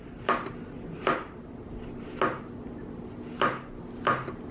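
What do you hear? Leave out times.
Chef's knife slicing shiitake mushrooms on a plastic cutting board.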